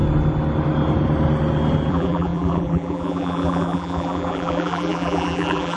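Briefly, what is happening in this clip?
Car engines droning at a steady cruise as two cars roll side by side, with wind and road noise through an open car window.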